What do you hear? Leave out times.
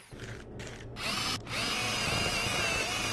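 Cordless drill boring holes in larch.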